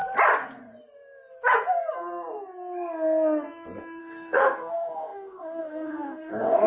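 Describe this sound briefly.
A young German Shepherd howling over and over, each howl starting sharply and sliding down in pitch.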